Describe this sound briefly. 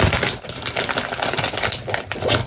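Clear plastic bag crinkling as it is handled and opened to take out a wax melt.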